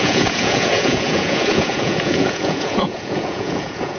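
Pond water splashing and churning as a hunting dog plunges and swims through it on a retrieve. The splashing is loud at first and eases off about three seconds in.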